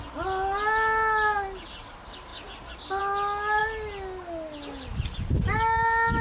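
Domestic cat yowling three times, each call long and drawn out, the second sliding down in pitch at its end: a territorial warning aimed at a rival cat. A low rumbling noise sits under the last call.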